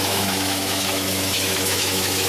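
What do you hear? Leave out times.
Honda HR194 push mower's single-cylinder four-stroke engine running steadily while the mower cuts grass at a very low height setting.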